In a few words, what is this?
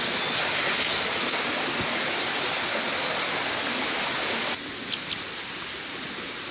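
ambience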